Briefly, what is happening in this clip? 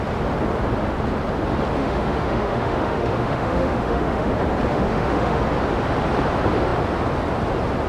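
Ocean surf washing onto a sandy beach.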